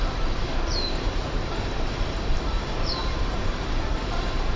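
Outdoor street ambience: a steady rumble of traffic with wind noise on the microphone. Over it, a bird gives a short, high, falling chirp four times, a couple of seconds apart.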